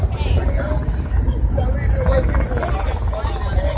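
Busy city street: voices in a crowd over a steady low rumble of traffic.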